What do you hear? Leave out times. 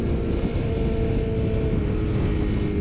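BMW S1000RR's inline-four engine pulling hard at highway speed, its pitch climbing and dropping several times as the bike accelerates through the gears, over heavy wind rush on the microphone.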